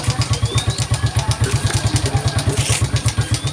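A small engine running steadily at idle, with an even, quick low throb. Faint clicks and a few short chirps sound above it.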